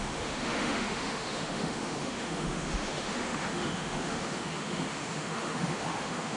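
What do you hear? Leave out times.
Small stream running: a faint, steady rush of water.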